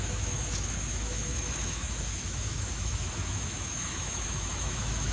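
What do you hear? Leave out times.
Steady high-pitched drone of insects, unbroken, over a faint hiss.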